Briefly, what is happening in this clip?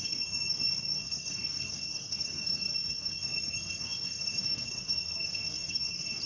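Cicadas droning: a loud, steady high-pitched buzz that holds the same pitch throughout.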